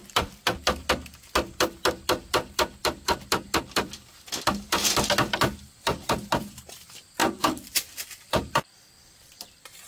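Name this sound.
tool strikes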